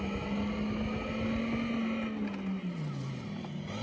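Simulated engine sound from the Segway Ninebot GoKart Pro's built-in speaker, following the throttle. It holds a high pitch, falls away about three seconds in, then climbs again near the end.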